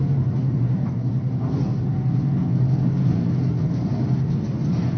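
On-board running sound of a Hino Poncho small bus: its diesel engine drones steadily under way, with road noise in the cabin. The engine note eases a little about a second in and firms up again near the middle.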